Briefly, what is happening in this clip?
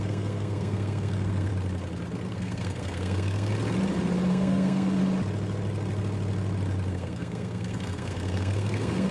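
Tractor engine sound starting up.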